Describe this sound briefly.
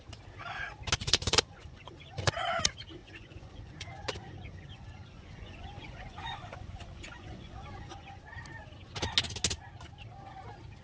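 Chickens clucking on and off in the background, with a dozen or so sharp knocks of handwork on the bamboo cage standing out above them.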